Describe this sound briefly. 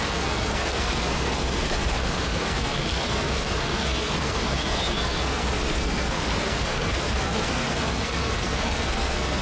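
Steady rain falling, an even hiss of many drops.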